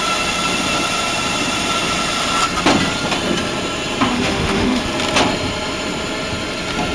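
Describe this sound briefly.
Firewood processing machine running: a steady engine-driven mechanical noise with repeated sharp knocks and clatters.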